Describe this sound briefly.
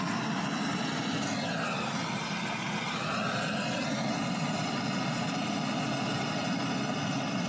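Butane canister torch burning steadily as its flame heats a brazed copper pipe joint on a freezer compressor, softening the joint so the pipe can be pulled free.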